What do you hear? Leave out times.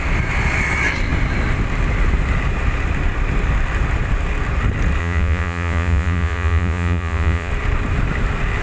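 Wind buffeting the microphone of a moving rider, over steady road noise.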